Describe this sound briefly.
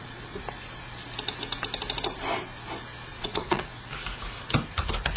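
Typing on a computer keyboard: scattered key clicks.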